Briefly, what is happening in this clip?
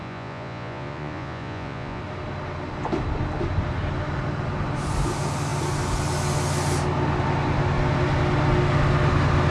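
Class 68 diesel-electric locomotive (Caterpillar V16 engine) approaching and drawing into the platform with its coaches, its steady engine note growing louder throughout.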